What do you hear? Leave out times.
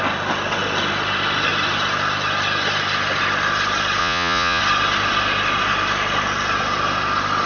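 Steam locomotive running slowly towards the listener, its exhaust beats making a steady rhythm.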